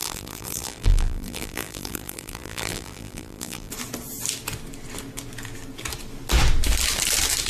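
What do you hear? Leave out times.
Wrappers of 2019-20 Prizm basketball trading-card packs being torn open and crinkled, in three long bursts, with sharp taps and clicks of cards being handled between them.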